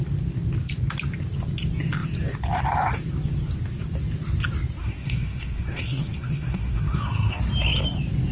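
A person chewing mouthfuls of rice porridge with blood cockles, with scattered sharp clicks from a metal spoon against the bowl.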